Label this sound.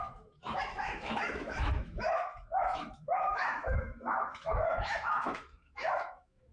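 puppy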